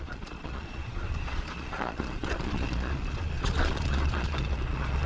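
Mondraker Summum downhill mountain bike rolling fast over a dry dirt trail: tyres on dirt with a steady clatter of chain and suspension over bumps, a freehub ratchet buzzing as it coasts, and wind rumbling on the chin-mounted action camera's mic.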